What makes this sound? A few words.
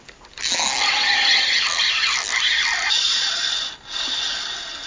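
fishing reel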